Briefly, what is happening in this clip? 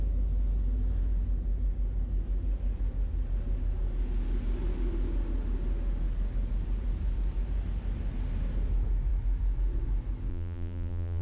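Wind rumbling and buffeting on the microphone on the open deck of a moving ferry, with the ship's steady drone underneath.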